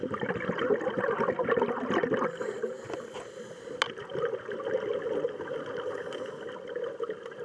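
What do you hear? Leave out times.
Underwater scuba audio: divers' exhaled breath leaving their regulators as streams of bubbles, a continuous crackling, gurgling rush that swells and fades.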